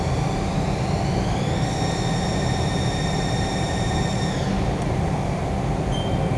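Haas ST-10 CNC lathe running, with a high spindle-drive whine over a steady low rumble. The whine rises in pitch over about a second and a half, holds, then falls away about five seconds in, as the spindle speed changes under constant surface speed mode. A short beep from the control keypad comes near the end.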